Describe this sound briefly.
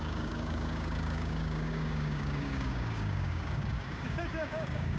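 Car engine heard from a moving car on a winding road, its pitch rising and falling as it speeds up and eases off.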